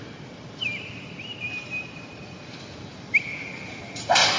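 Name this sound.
whistle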